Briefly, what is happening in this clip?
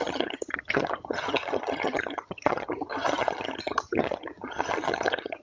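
Slurping and gurgling as pink liquid is sucked out of a bird-shaped glass vessel, in bursts with short breaks between.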